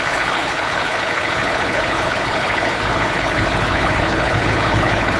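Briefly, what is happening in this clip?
Diesel engine of a small crawler bulldozer working under load as it pushes a dump truck stuck in deep mud.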